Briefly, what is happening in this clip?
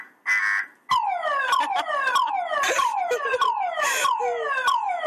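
Car alarm cycling through its tone patterns: three short steady blasts.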